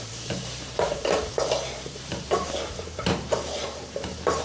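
Wooden spatula stirring and scraping spice-coated onion, tomato, brinjal and drumstick pieces around a nonstick pan, in about seven uneven strokes, over a light sizzle of the frying vegetables.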